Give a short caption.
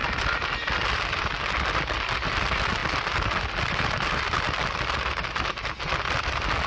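Sabroom–Sealdah Kanchanjungha Express running, heard from an open door.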